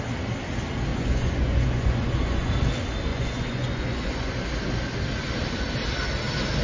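Boeing 767-300 jet on final approach: a steady rumble, with a faint high engine whine coming in about halfway through as the airliner nears. Gusts of wind buffet the microphone under it.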